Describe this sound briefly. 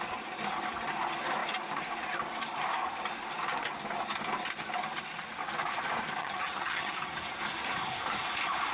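Train ride sound sped up fourfold: a dense, high-pitched rattle with rapid, irregular clicks of wheels running over rail joints and switches.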